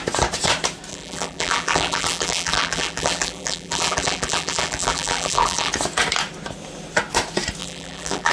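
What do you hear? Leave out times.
Tarot cards being shuffled by hand.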